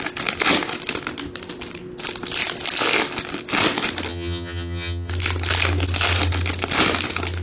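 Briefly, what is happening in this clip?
Foil trading-card pack wrappers being torn open and crumpled by hand, in irregular crinkling bursts.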